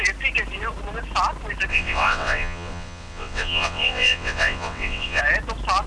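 A person speaking over a telephone line.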